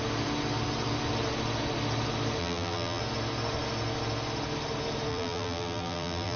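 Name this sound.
drone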